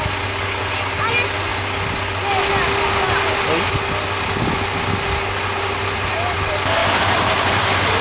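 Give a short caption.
Diesel railcar engine idling steadily at the platform, a continuous low hum with a steady higher drone.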